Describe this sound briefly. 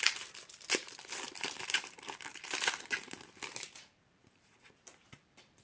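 A Topps Match Attax trading-card pack wrapper being handled and torn open by hand.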